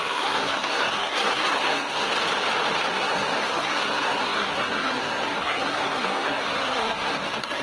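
Heavy rain hitting the windshield of a moving car, heard from inside the car: a loud, steady, dense hiss.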